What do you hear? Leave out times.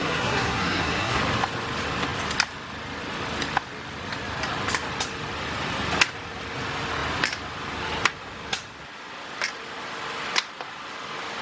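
A metal spatula and ladle scrape and knock against a large steel wok as fried rice vermicelli is stirred and tossed.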